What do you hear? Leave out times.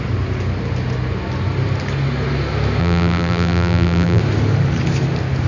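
A steady low motor hum.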